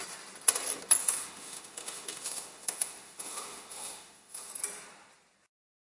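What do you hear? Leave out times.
Irregular clicking and clinking of small metal parts as the heater's element assembly is taken apart: a screwdriver working at screws among the coiled heating wires, and the metal frame, coils and loose screws handled on a wooden bench.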